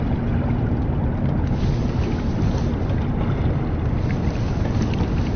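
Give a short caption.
Steady low rumble of wind on the microphone, with water moving around a kayak under way.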